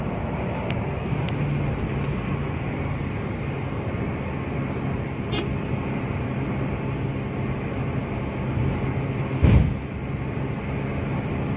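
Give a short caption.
Inside a car cruising at about 120 km/h: the steady drone of the engine turning near 4,000 rpm, mixed with tyre and wind noise.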